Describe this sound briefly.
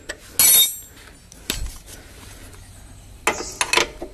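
Steel ring spanner clicking and clinking on a motorcycle's footrest-bracket bolt as it is tightened, in short irregular ticks and knocks.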